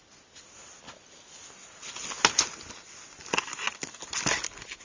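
Handling noise of sticker sheets and their packaging: irregular rustles, crinkles and small crackles, busier in the second half.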